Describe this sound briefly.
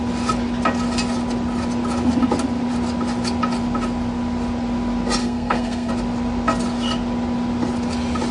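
Steady hum with a few scattered small clicks and taps as pieces of burrito are handled on a metal toaster-oven baking tray.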